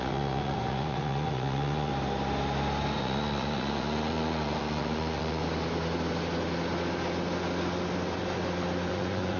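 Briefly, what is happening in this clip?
Motorcycle engine running under steady load on a climbing road.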